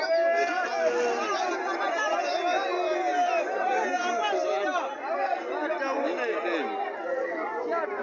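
A crowd of many voices shouting and calling out over one another, with no single speaker standing out.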